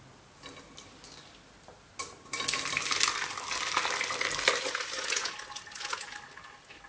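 Curdled milk, curds and whey, poured from a pot into a cheesecloth-lined bowl, splashing loudly from about two and a half seconds in and then tapering off as the pour slows.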